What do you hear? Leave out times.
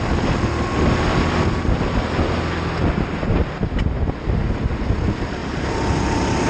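Racing kart's engine running at race speed under heavy wind buffeting on an onboard microphone, its revs rising and falling through the corners.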